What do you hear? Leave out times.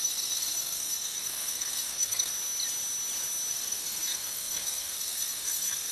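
Vacuum cleaner running with suction through its hose.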